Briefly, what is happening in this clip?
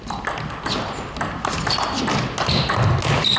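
Table tennis rally: the ball clicking off the paddles and bouncing on the table in quick succession, echoing in a large hall.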